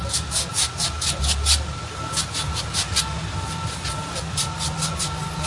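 Fingers smearing softened butter across thin rolled-out dough: faint, quick rubbing strokes, about five a second, with a short pause about one and a half seconds in.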